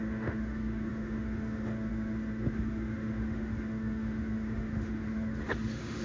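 Steady low appliance hum on one pitch over a faint rumble, with a few faint ticks.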